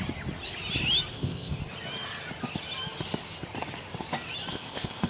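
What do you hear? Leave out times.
A horse's hooves thudding in a canter rhythm on a sand arena, with birds calling in the background.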